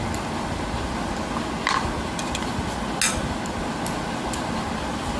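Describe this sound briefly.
Steel spoon clinking against a ceramic bowl while stirring spices and sugar into thick yogurt: a handful of separate clinks.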